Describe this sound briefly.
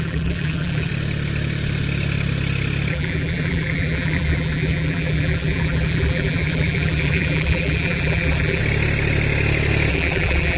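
New Holland 4710 Excel 4WD tractor's diesel engine running steadily under load as the tractor puddles a flooded paddy field with a rear rotavator, with mud and water churning.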